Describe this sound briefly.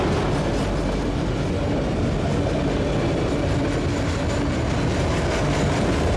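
Freight train of autorack cars rolling past close by, a steady sound of steel wheels on the rails, with clicking over the rail joints.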